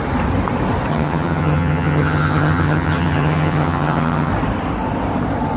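A low engine drone, like a motor vehicle passing, over steady outdoor background noise. It swells about two seconds in and then slowly fades.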